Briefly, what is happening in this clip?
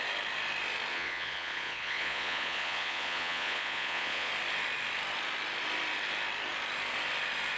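Corded electric reciprocating handsaw running and sawing through a thick tree limb.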